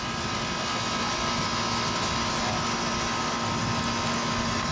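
Steady roaring hiss of a Coleman liquid-fuel camp stove burner heating a saucepan of glaze. It cuts off abruptly near the end.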